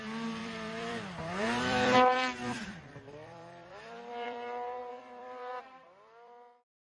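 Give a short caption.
Snowmobile engine revving up and down in deep powder.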